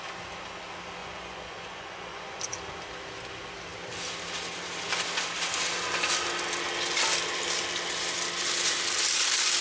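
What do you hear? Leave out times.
Plastic shopping bags rustling and crinkling in several bursts as bags and boxes are loaded into a car trunk, over a steady low hum.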